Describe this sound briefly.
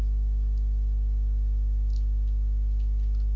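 Steady low electrical hum, with scattered faint clicks of a computer mouse and keyboard as a text document is scrolled and edited.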